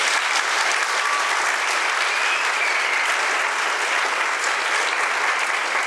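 Audience applauding, a steady mass of handclaps, as a speaker finishes.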